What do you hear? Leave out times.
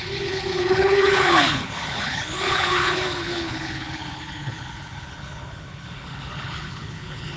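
FPV racing quadcopter's electric motors and propellers whining as it flies, the pitch rising and falling with the throttle.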